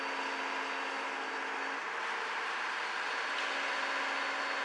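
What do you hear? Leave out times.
Excavator's diesel engine running steadily.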